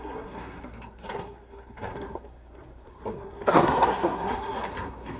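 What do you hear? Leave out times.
Scrap metal clanking and crashing as pieces are tossed off a wooden trailer bed onto a scrap pile: several separate loud crashes with quieter rattling and clinking between them.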